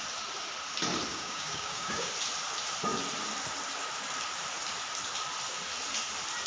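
Heavy rain falling on a wet concrete rooftop: a steady hiss with scattered drop impacts. A couple of dull thumps about a half and two and a half seconds in.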